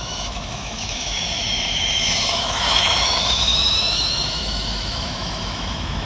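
Electric drive motors and gearing of a Lego RC café racer motorcycle whining as it drives past on asphalt. The high whine grows louder, peaks about three seconds in as the bike passes close, then drops in pitch and fades as it heads away.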